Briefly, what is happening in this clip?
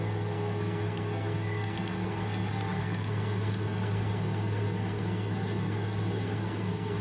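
Helicopter engine and rotor drone heard from inside the cabin during a sightseeing flight: a steady, even low hum over a constant rushing noise.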